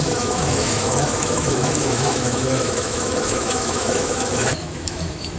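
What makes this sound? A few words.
boiling curry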